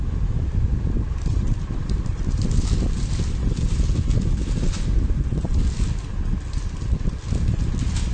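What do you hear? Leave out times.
A loud, steady low rumble with intermittent rustling, as garments and their plastic packaging are handled close to the microphone.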